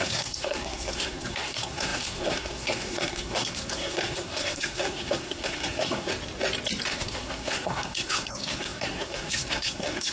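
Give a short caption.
Close-miked eating sounds: crunchy chewing of peanuts in chili sauce and pickled Laba garlic, with a spoon and spatula clinking and scraping on a ceramic plate. Dense sharp clicks and crackles throughout.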